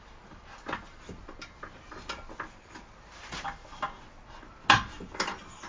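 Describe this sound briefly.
Scattered knocks, clicks and light rattles of hard parts being handled at a wall-mounted sink unit.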